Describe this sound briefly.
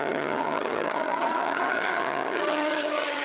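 Several 1977–83 Formula 1 cars, Cosworth DFV V8s among them, accelerating hard past one after another.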